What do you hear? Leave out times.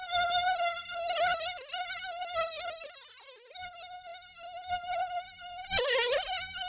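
The fading end of a loud thump, a moment of silence.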